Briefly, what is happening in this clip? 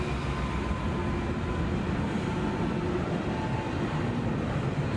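Norfolk Southern diesel locomotive No. 9970 sounding its air horn.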